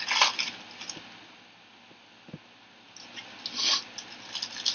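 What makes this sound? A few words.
plastic wrapper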